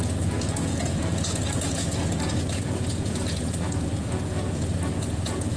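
Obtuse barracuda frying in hot oil in a pan: a steady sizzle with frequent sharp crackles and pops, over a steady low hum.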